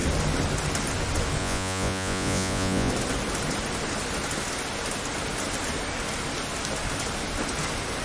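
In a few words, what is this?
thunderstorm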